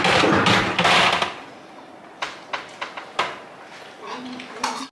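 Household clatter: a loud noisy burst for the first second and a half, then a few sharp clicks and knocks.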